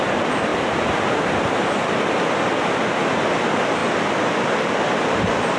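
Steady, even rushing of a mountain river or stream, with no gusts or breaks.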